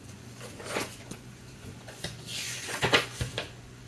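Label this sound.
handling noise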